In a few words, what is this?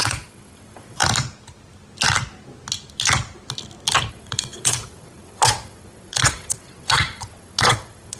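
slime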